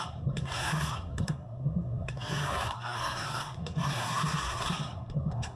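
Remote-control toy car's small electric motor and plastic gears whirring in uneven spurts as it drives, with a few sharp clicks.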